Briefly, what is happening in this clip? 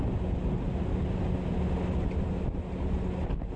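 Willys M38 Jeep driving at a steady speed, its four-cylinder Go-Devil L-head engine running evenly under loud wind noise rushing over the windshield-mounted microphone.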